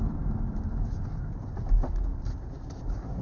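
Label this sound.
car engine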